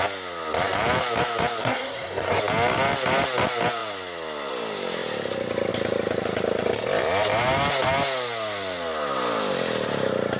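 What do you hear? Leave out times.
Stihl 070 large two-stroke chainsaw cutting through a felled log.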